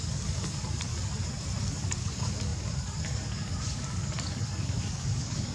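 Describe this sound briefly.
Steady low rumble of wind buffeting the microphone, with a faint steady high-pitched hum and a few small clicks.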